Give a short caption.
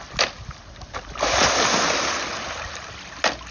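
A bamboo pole jabbing at a crocodile in shallow muddy water: sharp knocks, mostly in pairs, with two longer spells of splashing and sloshing water between them.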